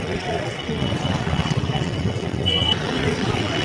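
Men's voices talking in a street, over a low rumble of passing traffic, with a motorcycle going by close near the end. A brief high tone sounds a little under three seconds in.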